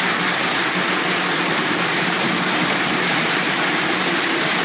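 Model train running past on metal track: a steady rolling rumble of wheels on the rails with a low motor hum.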